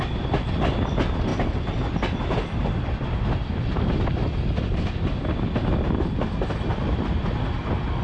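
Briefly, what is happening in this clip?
Steam excursion train's passenger coach rolling along the rails: a steady running rumble with rapid clicking of the wheels over the track.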